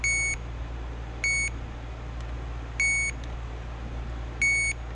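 Power Probe circuit tester beeping four times, a short high beep each time its tip touches a fuse terminal, signalling that 12 volts is present: the fuses are good.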